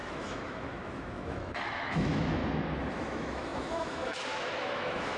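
Ice hockey play in a rink: skates scraping the ice and sticks slapping the puck over steady arena noise, getting louder suddenly about two seconds in.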